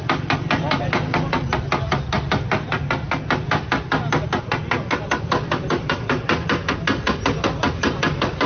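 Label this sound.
spatula on griddle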